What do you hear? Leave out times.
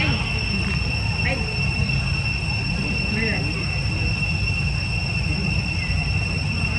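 Steady outdoor background: a constant high-pitched whine over a low rumble, with faint scattered chirps.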